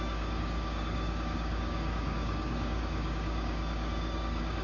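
Cummins 6.7-litre turbo diesel of a Ford F750 bucket truck running steadily at idle while it drives the hydraulics of the aerial boom.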